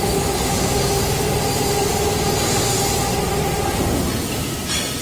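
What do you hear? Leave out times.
Hydraulic coil loading car of a 7-ton decoiler. The hydraulic power unit hums steadily while the car's lift platform lowers.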